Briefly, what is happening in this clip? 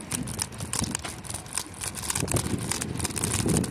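Bicycle tyres rolling over a wooden plank bridge deck: a steady rumble with dense, irregular clattering.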